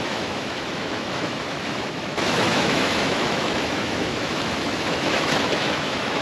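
Ocean surf breaking and washing over lava rocks, a steady rush of white water that jumps louder suddenly about two seconds in.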